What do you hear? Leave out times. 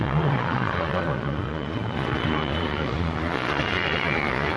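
City road traffic: cars driving past on a flyover, a steady engine and tyre noise.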